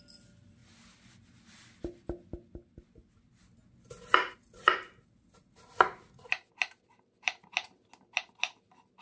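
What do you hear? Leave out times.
Kitchen knife chopping peeled potatoes on a wooden cutting board.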